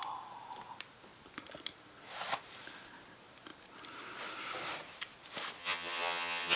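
Soft breaths as a joint is drawn on and smoke blown out, a few quiet breathy swells with small mouth clicks and light rustling of bedsheets.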